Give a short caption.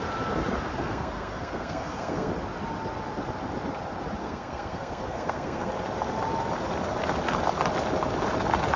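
Car on the move: steady wind and road noise, with a faint whine that slowly rises and falls in pitch.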